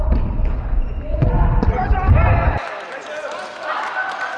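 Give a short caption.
Futsal being played in a reverberant sports hall: players shouting to each other over the thuds of a futsal ball kicked and bouncing on the wooden floor.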